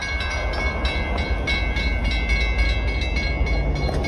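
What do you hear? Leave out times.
Railroad warning bell ringing steadily in quick, even strokes.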